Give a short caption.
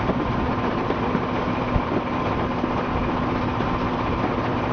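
BR Class 14 diesel-hydraulic locomotive on the move, heard close alongside its engine compartment: the Paxman Ventura diesel engine runs with a steady drone and whine over the rumble of wheels on the rails.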